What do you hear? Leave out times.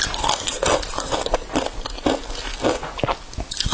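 Close-miked crunching and chewing of frozen matcha ice.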